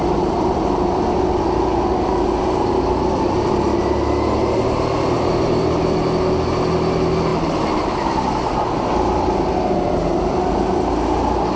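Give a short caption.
Go-kart engine running under load, its pitch rising and falling with the throttle through the corners.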